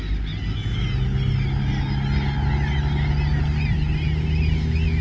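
A low, steady engine hum that comes in about half a second in and grows louder, under many birds chirping and calling.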